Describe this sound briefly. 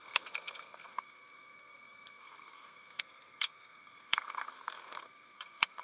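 Motor parts being washed in a solvent parts-washer sink: scattered knocks and clicks of metal parts against the basin, with splashing and sloshing of the solvent and a faint steady hum underneath.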